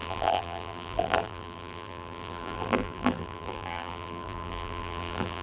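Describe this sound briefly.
Beaten egg sizzling on a hot flat griddle (tawa) as it is poured over a paratha frying in ghee, the hiss starting suddenly.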